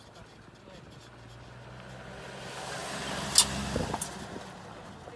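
A low, steady motor hum with a rushing noise that builds through the middle and fades again. A sharp click comes about three and a half seconds in.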